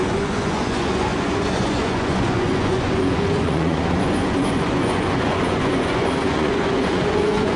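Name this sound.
train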